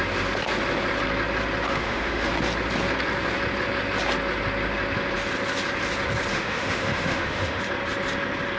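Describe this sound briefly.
An engine running steadily at idle, with a few sharp clicks over it.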